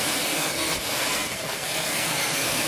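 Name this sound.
jet engine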